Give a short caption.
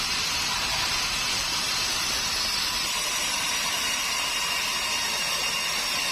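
Sawmill band saw running steadily as it cuts a meranti log on the carriage: a constant high whine over a hiss.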